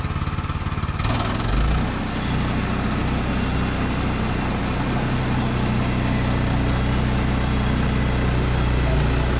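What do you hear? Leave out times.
Engine of a Woodland Mills HM122 portable bandsaw mill running steadily while the mill saws a spruce log.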